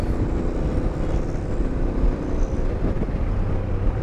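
Royal Enfield Interceptor 650's parallel-twin engine running steadily under way, over a constant rush of road noise.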